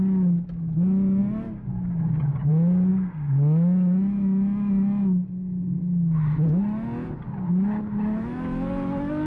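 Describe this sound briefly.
Nissan 350Z's V6 engine heard from inside the cabin on a drift run, revving up and down over and over as the throttle is worked, with tyres squealing.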